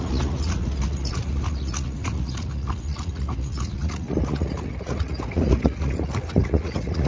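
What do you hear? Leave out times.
Carriage horse's hooves clip-clopping on the road as it pulls the carriage, heard from the seat behind it, over a steady low rumble.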